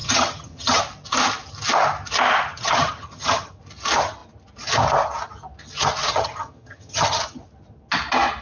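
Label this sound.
knife chopping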